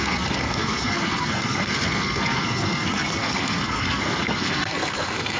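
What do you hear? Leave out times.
Running water, a steady trickle with no break.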